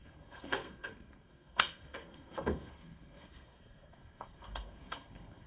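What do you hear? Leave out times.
Light clicks and knocks of hands fitting spark-plug leads in a car's engine bay.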